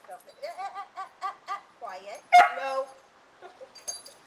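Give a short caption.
Puppies barking.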